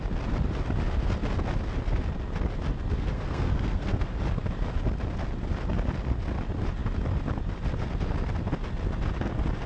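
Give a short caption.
Steady wind rushing and buffeting over the camera microphone on a motorcycle at freeway speed, with the 2016 Honda CB500X's parallel-twin engine and road noise running underneath.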